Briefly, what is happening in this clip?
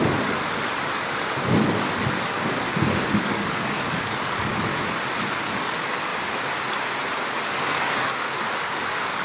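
Heavy rain pouring steadily on trees and grass.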